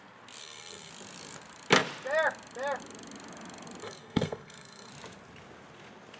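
A BMX bike's tyres knocking sharply onto a wooden bench about one and a half seconds in, then a second knock a couple of seconds later as the bike comes back down onto the asphalt, with tyre and rolling noise between.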